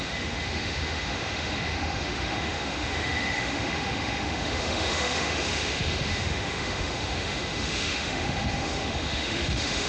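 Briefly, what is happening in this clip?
Jet engines of an Airbus A320 airliner running with a steady whine as the aircraft is pushed back by a tug.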